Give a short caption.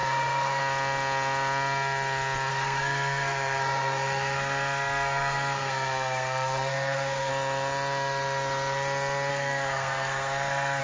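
Stihl 070 two-stroke chainsaw held at full throttle while freehand ripping a log lengthwise into planks. Its engine tone is steady, with the pitch dipping briefly now and then.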